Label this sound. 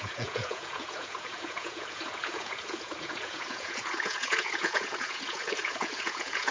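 pouring tea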